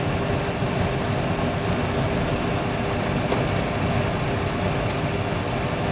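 A Boeing 737 full flight simulator's cockpit sound during the landing roll-out: a steady rumble of engine and runway noise with a low hum, with one engine shut down and no thrust reversers in use.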